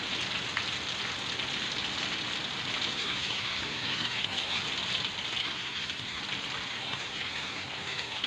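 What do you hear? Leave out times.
Heavy rain falling steadily on a concrete rooftop and corrugated sheet roofing, an even rush of drops with no let-up.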